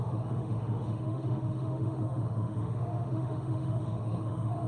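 A car's engine idling, a steady low hum heard from inside the stopped car.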